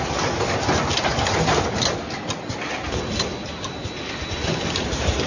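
Automatic plug crimping machine line running: a steady mechanical hum with irregular sharp clicks and knocks from its pneumatic stations working.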